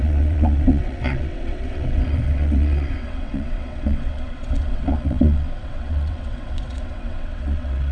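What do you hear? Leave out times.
Jeep engine running steadily at low revs as it crawls up a snowy off-road trail, with a few short knocks along the way.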